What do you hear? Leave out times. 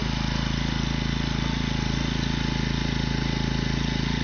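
Yanmar MTe30 mini tiller's small engine running steadily under load, its rotary tines churning through dry, stony soil.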